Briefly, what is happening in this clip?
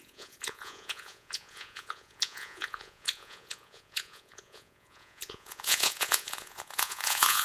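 Close-miked eating of pani puri: scattered small crunches and mouth clicks.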